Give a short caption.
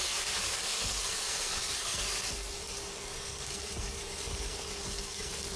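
A sous-vide-cooked T-bone steak searing in melted butter in a nonstick wok.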